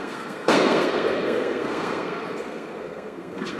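A loud thud about half a second in, ringing on at length in the large echoing tennis hall. Near the end come a couple of softer knocks as a tennis ball is bounced on the indoor court before a serve.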